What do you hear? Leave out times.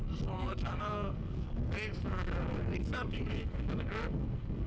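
Loud wind buffeting on a helmet-mounted microphone while riding a Yamaha WR450F dual-sport bike at road speed, with the engine running under the roar.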